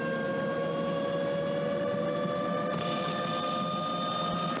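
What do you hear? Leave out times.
Bell 206 JetRanger helicopter's Allison 250 turboshaft engine and rotor heard from inside the cabin: a loud, steady turbine whine over a low rotor rumble, the whine creeping slightly up in pitch.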